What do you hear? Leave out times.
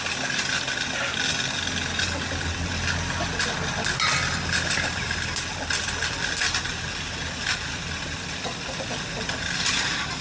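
Soft handling sounds of a squid being stuffed by hand with minced pork and potato filling, with a few sharp clicks of a chopstick against a stainless steel bowl. Under it runs a steady low hum.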